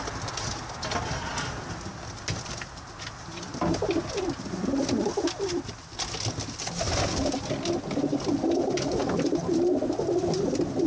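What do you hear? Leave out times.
Homing pigeons cooing.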